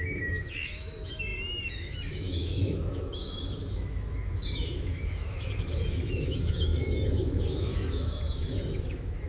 Soundscapes > Nature
A recording in a garden, in the evening at a local B&B.
animals, birds, cumbria, district, farm, filed, garden, lake, recording